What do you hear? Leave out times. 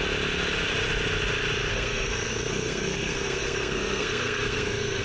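Yamaha Grand Majesty scooter's engine running steadily under way, with road and wind noise.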